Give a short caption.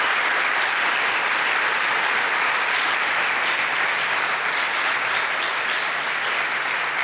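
Large audience clapping.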